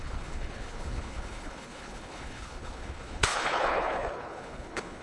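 A single gunshot about three seconds in, its echo dying away over a second or so, over a steady low rumble.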